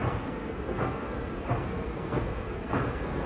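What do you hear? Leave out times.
Norfolk & Western Class J #603 4-8-4 steam locomotive and its 17-car passenger train in motion, with a rhythmic beat over a steady rumble. The beats grow quicker and louder.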